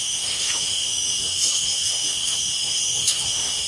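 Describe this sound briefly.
Steady high-pitched chorus of night insects, with a faint pulsing layer above it and a few faint clicks now and then.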